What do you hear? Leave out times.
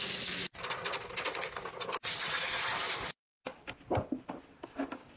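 A string of short household cleaning sounds cut one after another, with running and pouring water among them.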